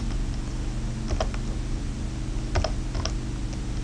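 A few sharp computer clicks, some in quick pairs, from a mouse and keys working the point-of-sale screen, over a steady low hum.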